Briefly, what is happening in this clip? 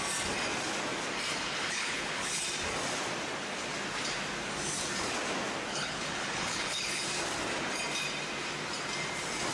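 Continuous steel-plant din: a dense clatter of metal knocks and scraping over steady machine noise, with no pause.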